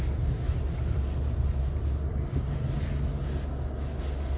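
Low, steady rumble of a Ford Maverick pickup rolling slowly over a gravel lane, heard from inside the cab: engine and tyre noise, with wind buffeting the microphone.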